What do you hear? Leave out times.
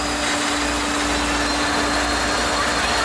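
Diesel tractor engines running steadily at a maize silage clamp as tractors drive over and pack the chopped maize, with a constant hum throughout.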